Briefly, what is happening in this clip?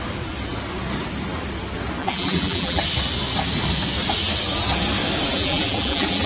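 A cling film roll cartoning machine running, with a steady mechanical clatter.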